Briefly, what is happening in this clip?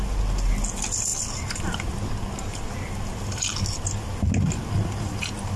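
Mouth sounds of someone eating chicken by hand.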